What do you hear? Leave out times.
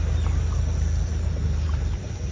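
Outdoor ambience.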